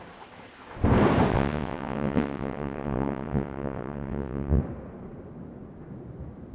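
Thunder: a loud crack about a second in, a second sharper crack soon after, then a long rolling rumble that slowly fades.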